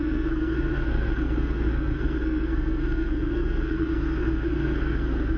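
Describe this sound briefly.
Steady drone of a light single-engine airplane's piston engine and propeller in flight, heard from a camera mounted on the outside of the aircraft.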